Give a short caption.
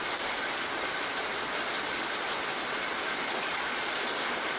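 Moderate rain falling steadily: an even hiss with faint drop ticks here and there.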